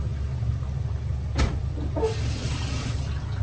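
Battered cod fillet deep-frying in oil at about 180 °C, bubbling and sizzling over a low steady hum. A sharp knock comes about one and a half seconds in, then a louder burst of sizzling hiss lasting about a second.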